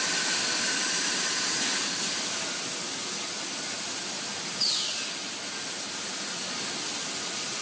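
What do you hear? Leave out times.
Steady loud hiss of steam and air from EPP foam moulding machines running in production.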